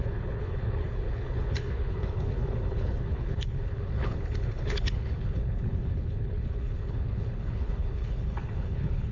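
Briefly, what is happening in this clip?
Riding noise from an e-bike on a tarmac road: wind rumbling on the microphone and tyre noise, over a steady low hum from the motor, with short clicks and rattles scattered through it.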